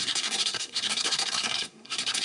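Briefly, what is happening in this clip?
Sandpaper rubbed by hand over a sheet of paper, a rasping scratch in quick back-and-forth strokes with a few short pauses, the paper being worn away into dust.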